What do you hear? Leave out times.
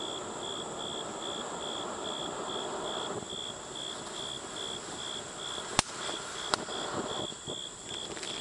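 Legend Fireworks 'Dragon King' fountain firework burning.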